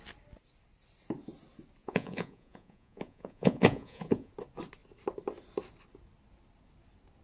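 UK mains plugs being pulled from and pushed into a wall socket, with their cables handled: a run of irregular sharp clicks and knocks, the loudest about three and a half seconds in.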